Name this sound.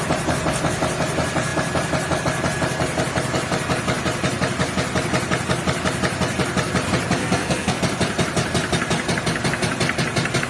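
die cutting machine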